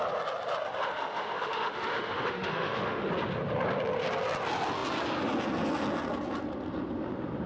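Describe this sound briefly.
F-16 fighter's jet engine noise during a display flight: loud and continuous, swelling and fading as the jet manoeuvres.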